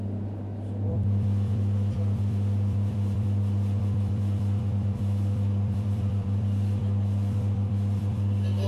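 ED9E electric multiple unit running, heard from inside the passenger car: a steady, deep electric hum over rolling noise. The hum steps up in loudness about a second in.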